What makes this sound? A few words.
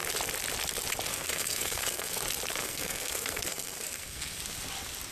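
frying eggs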